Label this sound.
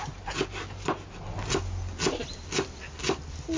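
knife chopping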